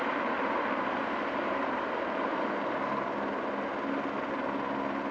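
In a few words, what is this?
helicopter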